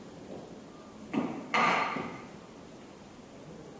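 Two knocks, the second louder with a short ringing tail: a gas burner being handled and set on the lab bench.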